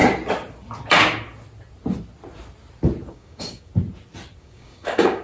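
Handling noises: about a dozen irregular knocks and clunks, the loudest about half a second and a second in.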